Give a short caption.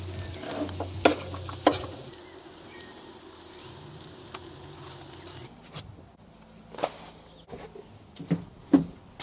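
Meat sizzling over a charcoal grill against a steady outdoor background, with scattered sharp clicks and knocks.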